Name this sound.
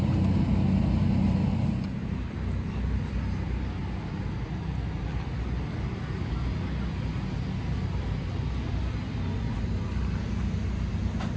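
engine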